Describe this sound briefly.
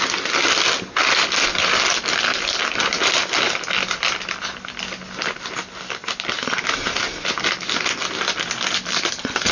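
Grey plastic poly mailer bag crinkling and rustling as it is handled and cut open with scissors, with a few sharp clicks along the way.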